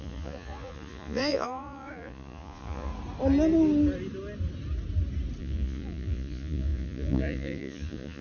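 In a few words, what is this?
voices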